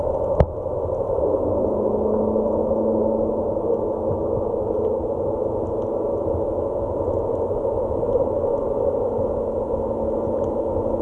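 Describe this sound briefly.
Underwater sound picked up by an action camera in its waterproof housing.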